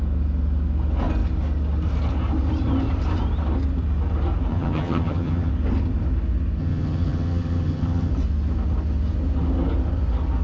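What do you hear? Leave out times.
Excavator's diesel engine running steadily under working load, heard from inside the cab, with scattered clunks and scrapes of the bucket digging into dirt and rock.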